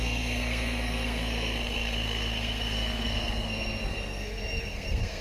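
Align T-Rex 700E electric RC helicopter in flight: the main rotor makes a steady drone under a high, steady whine. The low rotor sound eases off about three and a half seconds in.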